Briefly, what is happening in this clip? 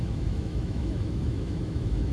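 Cabin noise inside an Airbus A320-family airliner descending to land: the engines and rushing air make a steady, deep, even rumble, with a faint steady whine over it.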